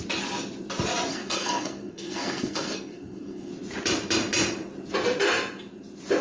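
Brown-flour dough being kneaded by hand in plastic gloves on a countertop: a run of pressing, rubbing and squashing noises, with a few louder knocks between about three and a half and six seconds in.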